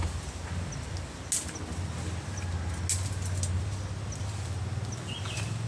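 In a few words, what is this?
twigs snapping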